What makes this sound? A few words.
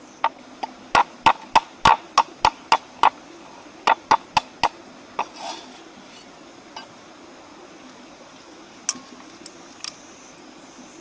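stirring wok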